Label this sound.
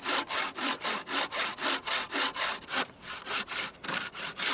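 bowsaw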